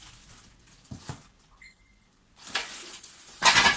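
Plastic packaging bags crinkling as wrapped table legs and parts are handled. It is quiet at first, then the crinkling starts past the halfway point and is loudest near the end.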